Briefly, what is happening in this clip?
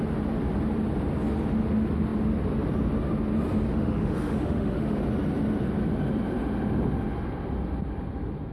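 Metro train pulling out of an underground station platform: a loud steady rumble with a low hum, a whine rising in pitch as it gathers speed.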